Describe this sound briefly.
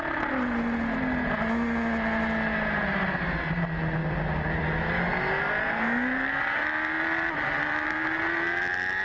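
Racing superbike engine heard from on board at race speed, its revs falling and rising through the corners.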